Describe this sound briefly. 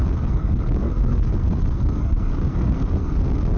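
Heavy wind buffeting on the microphone over the 2016 KLR650's single-cylinder engine running at freeway speed, a continuous loud roar.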